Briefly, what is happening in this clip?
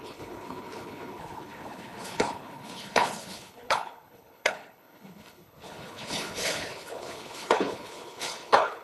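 A large curved chopping knife striking through raw green mangoes onto a wooden chopping block: about a dozen sharp chops at uneven intervals, some in quick pairs, with a longer gap after the first.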